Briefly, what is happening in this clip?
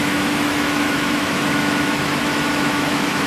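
Steady hum of an HDPE pipe extrusion line running: a constant low drone with a fainter higher whine over it.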